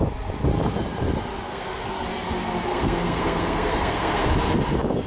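Class 323 electric multiple unit running alongside the platform: a steady rumble of wheels on rail with a hum of several held tones from its traction equipment. Gusts of wind buffet the microphone near the end.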